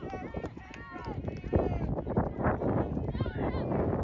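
Several voices shouting and calling out across a soccer field during play, with scattered short thuds.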